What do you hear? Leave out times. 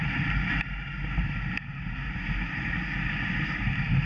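Dog sled sliding over snow: a steady hiss and scrape from the runners, with frequent knocks as the sled bumps along.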